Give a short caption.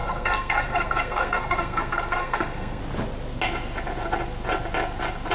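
Rapid light metallic clicking and rattling as the nuts are turned by hand onto the threaded studs clamping the cover plate of a Los Angeles abrasion machine's steel drum, with the drum ringing faintly under the clicks.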